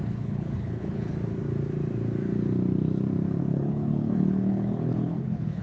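Motor vehicle engine running nearby in city traffic, a low rumble that swells from about one and a half seconds in and fades near the end.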